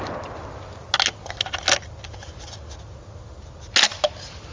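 Mechanical clicks and clacks of a High Standard 10B 12-gauge bullpup semi-auto shotgun being hand-loaded between shots, a shell put in and the release button worked: a few light clicks about one to two seconds in and a sharp double clack about four seconds in. The echo of the previous shot fades at the start.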